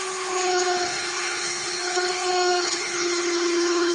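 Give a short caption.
Electric trim router running with a high steady whine while routing a groove along a laminate-faced door panel.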